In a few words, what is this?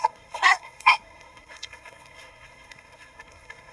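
animal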